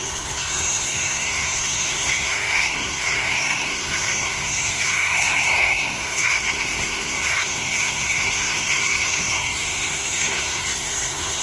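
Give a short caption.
Handheld rotary tool with a small sanding drum whining at high speed as it grinds down the plastic housing of a number plate light.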